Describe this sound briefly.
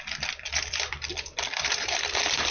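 Clear plastic packaging crinkling as hands handle and turn a bag of small diamond painting drill bags, with a few brief pauses.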